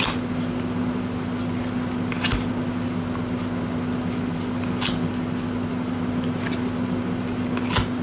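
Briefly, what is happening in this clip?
Board-game cards being handled and sorted by hand, with several short sharp clicks of card against card spread through, over a steady low hum.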